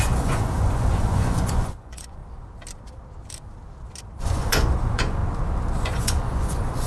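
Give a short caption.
Mechanic's wrench and metal steering parts on a truck's front suspension: scattered sharp metal clicks and knocks as the outer tie rod end's castle nut is run on and tightened, over steady rustling handling noise, with two short quieter pauses.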